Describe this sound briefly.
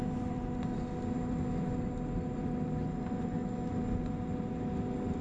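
Cabin noise of a Boeing 737-800 taxiing after landing, heard from inside by the window: its CFM56 engines' steady hum at low thrust over the rumble of the tyres on the taxiway.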